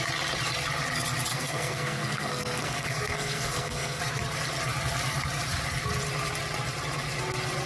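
Minced pork and green pepper sizzling in sauce in a nonstick wok while a wooden spoon stirs and scrapes, with a few sharp clicks of utensils against the pan, the loudest about three and four and a half seconds in.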